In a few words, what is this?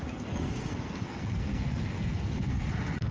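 wind noise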